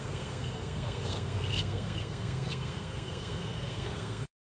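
Steady low outdoor rumble, like street traffic, with a few short high chirps over it; the sound cuts off abruptly about four seconds in.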